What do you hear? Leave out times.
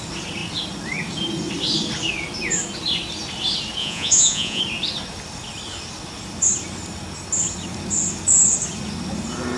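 Small birds chirping outdoors.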